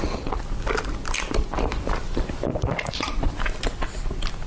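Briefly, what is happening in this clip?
Close-miked biting and chewing of a crusty, herb-flecked baked bread, with many crisp crunches throughout.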